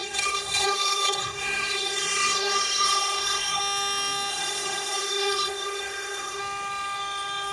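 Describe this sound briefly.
Electric spindles of a multi-spindle CNC wood router running at high speed with a steady high whine, their bits cutting carved relief into a wooden column turned on the rotary axis.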